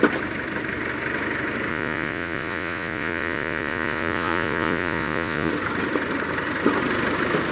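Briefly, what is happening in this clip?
Fiat 640 tractor's three-cylinder diesel engine running steadily as its hydraulic tipping trolley lifts.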